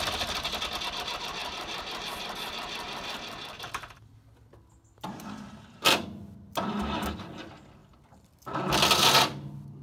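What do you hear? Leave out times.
Fordson Super Power Major tractor engine being turned over on its starter motor on the first start attempt after five years standing unused.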